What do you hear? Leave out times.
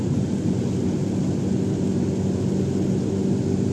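Road vehicle under way, a steady low engine and road drone.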